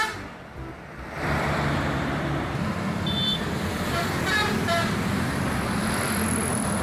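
Traffic noise of coach buses driving past: engine and tyre rumble with a steady low hum, and a few short horn toots. It cuts off suddenly near the end.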